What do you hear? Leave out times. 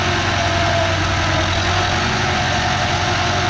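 FIAT 640 tractor's diesel engine running steadily under load, pulling a cultivator through the soil.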